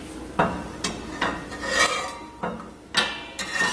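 Stainless steel ladle stirring heavy cream in a stainless steel pot, its bowl scraping along the pot in a run of short strokes about two a second, as rennet is stirred into the cream.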